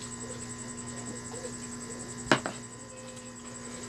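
Steady electrical mains hum, with one sharp knock a little past halfway through that stands out as the loudest sound.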